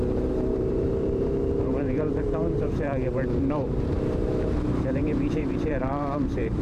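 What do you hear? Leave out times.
Honda CBR650F inline-four engine pulling through the gears on the road.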